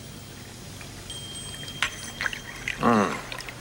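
Sake being poured from a small ceramic flask into small cups held out for it, with a few light clicks of ceramic from about two seconds in and a louder, brief sound of the pour about three seconds in.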